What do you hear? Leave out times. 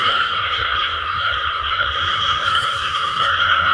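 A dense, steady chorus of many frogs calling at once, merging into a continuous drone: a breeding chorus after the season's first rain.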